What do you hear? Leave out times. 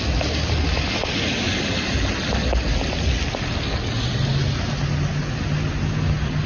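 Cars driving through heavy rain on a flooded street: tyres hissing and splashing through standing water over a low engine hum, with scattered sharp ticks close by, typical of raindrops hitting near the microphone.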